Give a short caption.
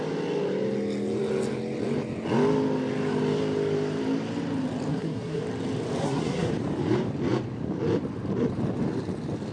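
Supercharged 540 cubic-inch big-block V8 running on alcohol with a 14-71 blower, revving hard again and again as the mud truck drives through the bog.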